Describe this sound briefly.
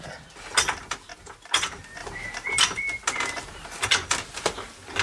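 Chickens clucking and calling, with a string of sharp knocks and clatters scattered throughout.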